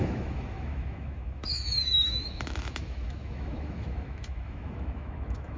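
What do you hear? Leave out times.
A bird calling repeatedly.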